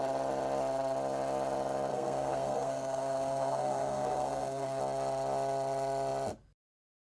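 NEC alphanumeric pager's vibration motor buzzing steadily, the pager walking across a wooden desk as it alerts to a received message. The buzz cuts off suddenly about six and a half seconds in.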